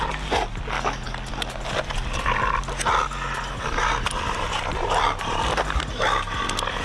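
An excited dog barking in short bursts about once a second, with clicks and rustles from a weight vest's buckles and straps being fastened on it.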